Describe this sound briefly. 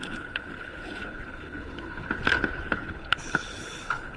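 Muffled underwater sound heard through a camera's waterproof housing.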